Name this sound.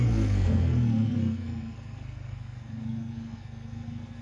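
car exhaust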